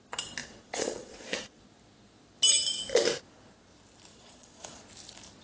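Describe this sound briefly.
A spoon clinking and scraping against a mixing bowl in two short bursts as spice powders are tipped onto onions and gram flour.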